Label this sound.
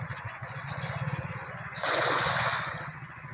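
splash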